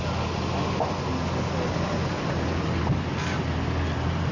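Steady low mechanical hum, with two faint clicks, about one second and about three seconds in.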